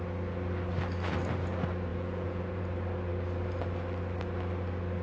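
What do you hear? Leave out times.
A steady low machine hum.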